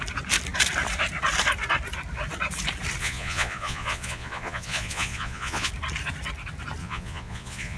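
A brindle boxer dog panting rapidly close by, fading somewhat toward the end.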